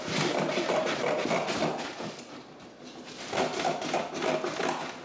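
Cardboard carton being handled and cut: irregular crackling and scraping of stiff cardboard, then a run of sharp knocks and clicks near the end.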